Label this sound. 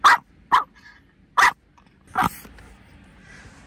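dog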